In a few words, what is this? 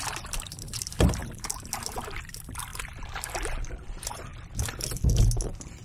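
fish splashing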